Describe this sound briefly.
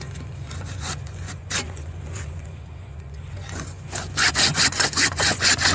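Hand pruning saw cutting through a live fig branch.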